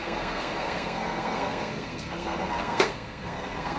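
A motor vehicle engine running steadily in the background, with a single sharp metallic clink about three seconds in.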